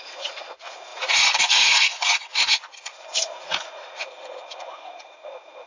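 Oxy-acetylene gas-welding torch working steel bodywork: a faint steady hiss, a burst of crackling about a second in, and several sharp pops over the next two seconds.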